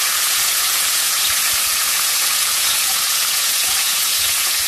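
Marinated chicken pieces shallow-frying in olive oil in a non-stick pan, sizzling steadily.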